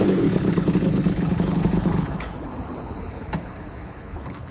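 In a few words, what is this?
motorcycle engine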